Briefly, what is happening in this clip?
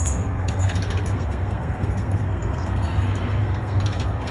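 Steady rain hiss with a low hum underneath.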